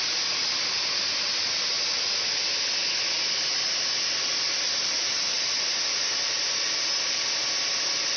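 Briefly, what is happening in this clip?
Homemade band sawmill cutting a mahogany log lengthwise into boards: the running blade gives a loud, steady, high-pitched hiss as it saws through the wood.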